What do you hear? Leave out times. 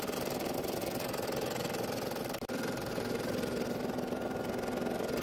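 Computerized embroidery machine stitching out a design on faux leather.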